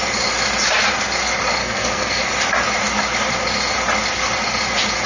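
Aquarium filtration equipment running with a steady hum and water noise, with a few brief clicks about one and two and a half seconds in.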